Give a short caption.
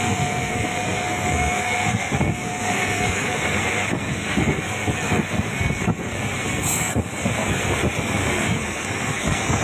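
A train running at speed, heard from aboard: a loud, steady running noise.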